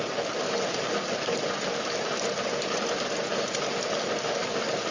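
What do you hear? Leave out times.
Steady rain falling on a window and its outside ledge, with many small ticks of single drops hitting.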